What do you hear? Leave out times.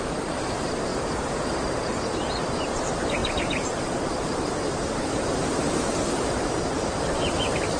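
Open-air field ambience: a steady rushing noise.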